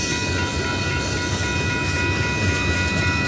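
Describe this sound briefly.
Union Pacific freight train cars rolling past close by: a loud, steady rumble of wheels on rails, with steady high-pitched tones above it.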